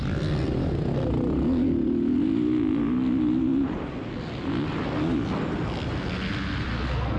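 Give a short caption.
Motocross bike's engine heard from the rider's onboard camera, revving up and dropping back again and again as the rider accelerates and shifts around the track.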